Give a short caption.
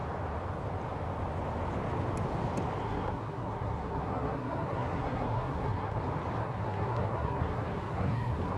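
A business jet's engines running as it comes in to land, a loud, steady roar with a deep rumble.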